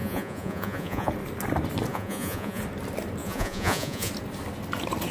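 English bulldog eating a freeze-dried raw chicken treat on a wooden floor: irregular small wet clicks, licks and crunches, with the occasional tap of claws on the floor.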